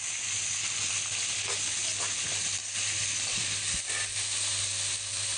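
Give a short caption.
Onion and curry leaves frying in hot oil with mustard seeds and cumin, a steady sizzle. The stirring spoon knocks and scrapes against the pan a few times.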